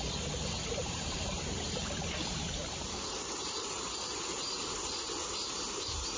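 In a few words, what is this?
insects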